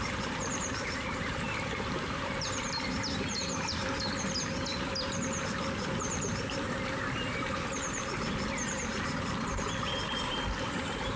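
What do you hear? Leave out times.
Small stream trickling and splashing over stones, with a bird repeating short, high, down-slurred calls in quick runs.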